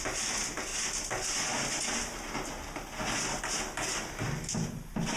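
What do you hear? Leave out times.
Cat scratching and digging in the litter inside a hooded plastic litter box: a run of short raspy scratches.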